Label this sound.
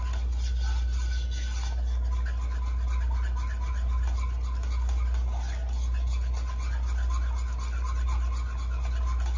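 whisk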